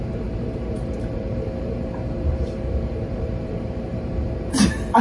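Steady room hum with a few faint small clicks, then near the end a sudden loud burst of laughter.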